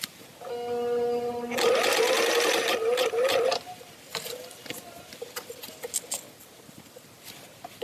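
Singer 500A sewing machine: the motor hums for about a second, then the needle stitches a seam at speed with rapid, even strokes for about two seconds before stopping abruptly. A few light ticks follow as the fabric is handled.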